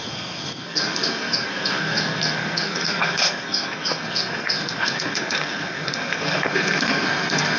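A rapid, even series of short high chirps, about four a second, over a steady background hiss. Scattered sharp clicks run through it, the loudest about three seconds in, as chilies and a clay bowl are handled on a woven bamboo tray.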